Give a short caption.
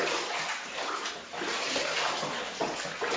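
Bathwater being swished around by hand in a bathtub, sloshing in repeated surges.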